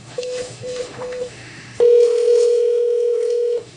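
Conference speakerphone keypad beeps as a number is dialed, four short beeps in the first second and a half. About two seconds in, a steady ringback tone sounds for nearly two seconds: the outgoing call ringing at the far end.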